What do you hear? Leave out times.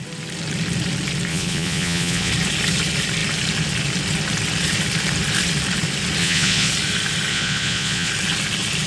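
Pieces of turmeric-coated red snapper shallow-frying in hot oil.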